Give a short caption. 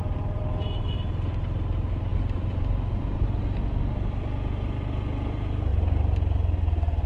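Small vehicle engine running steadily, heard from on board as it drives along a road.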